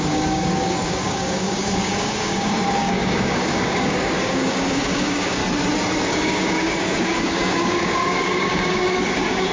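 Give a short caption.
Comeng electric suburban trains running through a station: a steady rumble of wheels on rail.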